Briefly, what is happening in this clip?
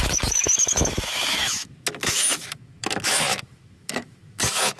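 Cordless impact driver backing out screws and bolts.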